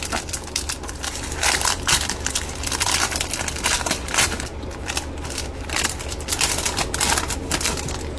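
Foil wrapper of a hockey card pack crinkling in irregular crackles as hands tear it open, dying away near the end.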